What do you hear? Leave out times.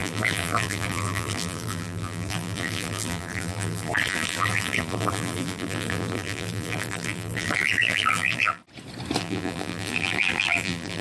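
Domestic geese feeding at a halved watermelon, their bills clicking and dabbling in the wet flesh and juice.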